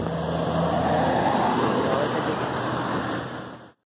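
Motor vehicle engines running at a roadside: a steady low engine hum at first, then a louder noisy swell through the middle as a vehicle passes. The sound fades out and stops just before the end.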